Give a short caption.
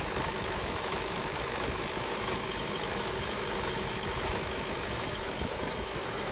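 Mercedes-Benz OM 473 15.6-litre straight-six truck diesel idling steadily just after a cold start.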